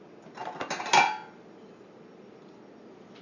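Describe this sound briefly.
Metal target cans from a can-toss game clanking and clinking as they are taken out of a cardboard box, set down on a table and stacked into a pyramid, with the box and its packaging handled in between. Dozens of short knocks, many with a brief metallic ring.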